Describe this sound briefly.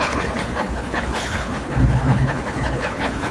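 Bakharwal puppy panting and gnawing on a braided toy, a steady run of small clicks and breathing.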